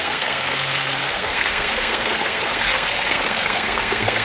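Water pouring steadily from the open end of a 1-inch black poly supply pipe and splashing into a shallow creek pool: the siphon has been pulled and the pipe is running.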